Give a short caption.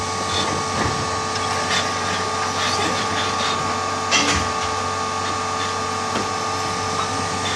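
Electric Heil side-loading refuse truck's automated arm at work.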